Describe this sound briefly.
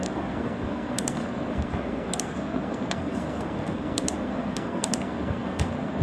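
Scattered, irregular clicks of a computer mouse and keyboard being used, over steady low background noise.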